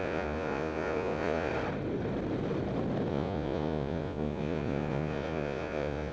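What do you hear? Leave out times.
Steady rush of wind over a helmet camera's microphone while skiing downhill, mixed with the hiss and scrape of skis carving on groomed snow.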